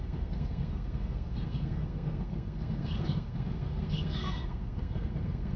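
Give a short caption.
A few short bird chirps.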